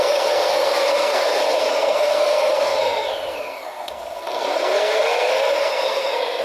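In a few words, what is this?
RC loader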